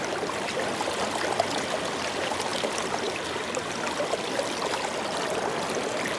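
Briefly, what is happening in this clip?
Creek water rushing steadily over and through a plastic gold-prospecting sluice box set in the stream, the sluice running well.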